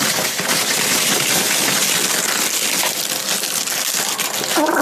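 Plastic packaging crinkling as it is handled: a sheet of bubble wrap being lifted off and a clear plastic bag pulled open, a dense, continuous crackle.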